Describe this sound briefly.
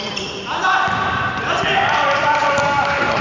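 Basketball game in an echoing sports hall: a ball bouncing on the hardwood court under players' voices calling out.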